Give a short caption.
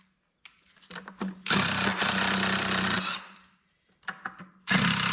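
Cordless impact driver hammering screws in and out of 2x4 lumber in four bursts.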